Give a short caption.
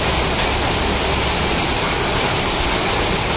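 Heavy rain pouring steadily onto floodwater and leaves, an even unbroken hiss.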